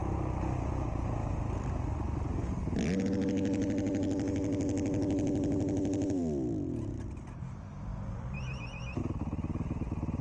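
Dirt bike engine heard from the rider's own bike: held at steady high revs for a few seconds, then the revs fall away about six seconds in and it drops to a quieter low running, picking up again shortly before the end.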